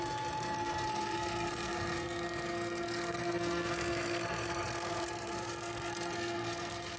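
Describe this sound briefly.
Metal-cored wire MIG welding arc from a K-BUG 1200 battery-powered trackless welding carriage, welding inside a steel tank.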